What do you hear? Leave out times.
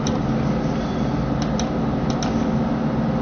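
Computer mouse buttons and keyboard keys clicking: scattered single and paired clicks, over a steady low background hum.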